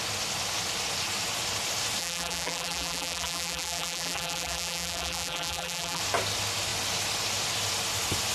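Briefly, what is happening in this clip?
Chicken sizzling as it fries in a pan: a steady hiss with a few small pops.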